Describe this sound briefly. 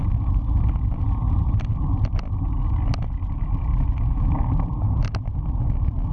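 Steady wind rush and road rumble on a bike-mounted camera's microphone as the road bike rides at speed, with occasional sharp clicks.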